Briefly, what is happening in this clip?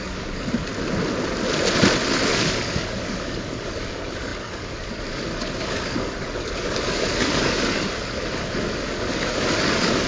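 Heavy, churning water from a dam's tailrace release, rushing steadily past the rocky bank, with wind on the microphone.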